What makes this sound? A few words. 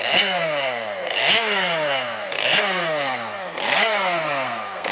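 motorcycle engine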